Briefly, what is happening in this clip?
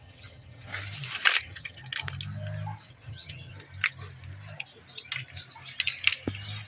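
Several small birds chirping and calling, with short sharp clicks among the chirps. A thin steady high tone runs beneath them, and a low rumble swells and fades a few times.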